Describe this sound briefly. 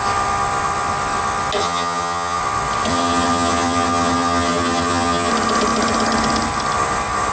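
Nova DVR-XP wood lathe switching on and running with a steady motor whine.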